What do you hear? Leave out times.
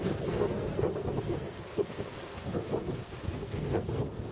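Wind buffeting the camera's microphone outdoors, a loud, uneven rushing that comes and goes in gusts.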